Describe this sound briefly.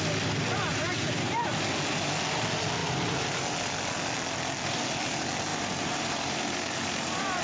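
A pack of minidwarf race cars lapping a dirt oval, their small engines droning together loudly, with engines revving up and down as the cars pass through the turns.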